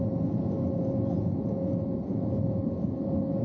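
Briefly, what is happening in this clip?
Airbus A320neo cabin noise in the climb after takeoff, heard from a window seat: a steady engine and airflow rumble with one steady tone held above it.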